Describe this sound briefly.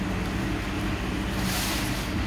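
A steady low mechanical hum in the background.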